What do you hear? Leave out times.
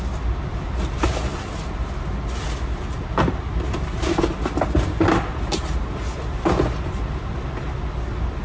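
Cardboard shoe boxes being handled on shelves: pulled out, flipped upside down and set back, giving about a dozen irregular knocks and scrapes over a steady low hum.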